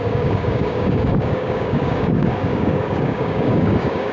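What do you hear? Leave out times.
Wind buffeting the microphone and tyre noise from a mountain bike descending a paved mountain road at speed, with a steady whine underneath.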